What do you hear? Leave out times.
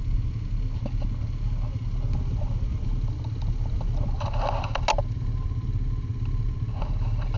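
IZh Jupiter-5 motorcycle's two-stroke twin engine running steadily while riding.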